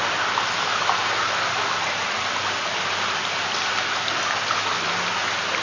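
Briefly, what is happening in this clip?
Steady pattering and trickling of water on a koi pond's surface, with scattered small drips and plops.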